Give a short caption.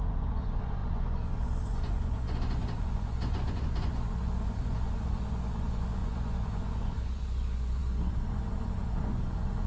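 Truck-mounted piggyback forklift's engine running, its revs stepping up and down several times as the forklift is worked off the back of the flatbed trailer.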